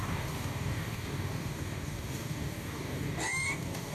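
A macaque gives one short, rising coo-like call about three and a half seconds in, over a steady low rumble.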